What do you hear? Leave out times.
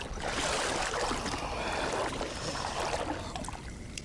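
Shallow water splashing and sloshing in irregular bursts as a snook is lowered back into the water by hand for release, with the angler's heavy breathing.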